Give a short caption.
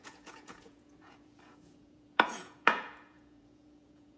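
Chef's knife finely chopping onion on a wooden cutting board: runs of quick, light taps of the blade on the board in bursts with short pauses, and a few louder knocks.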